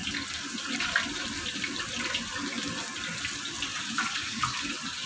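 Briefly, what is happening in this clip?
Battered food deep-frying in a wok of hot oil: a steady sizzle with fine crackling throughout.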